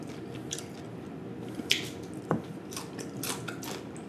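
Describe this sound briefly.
Close-miked chewing of fried snapper: irregular crunches and wet mouth clicks.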